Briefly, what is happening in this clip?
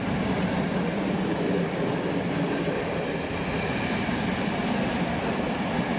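Freight train of coal hopper wagons passing close by: a steady, loud running noise of wheels on the rails.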